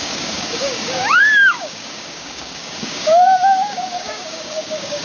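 Steady rushing of water, briefly quieter in the middle, with two short high-pitched calls over it: one rising and falling about a second in, then a longer wavering one that slowly falls.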